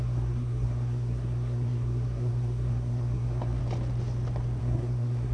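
A steady low machine hum that does not change, with a couple of faint clicks of cardboard boxes being handled about four seconds in.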